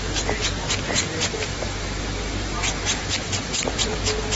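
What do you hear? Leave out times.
Green-cheeked conure making faint, rapid clicks with its beak and tongue, in short runs of several clicks at a time with pauses between, over a low steady hum.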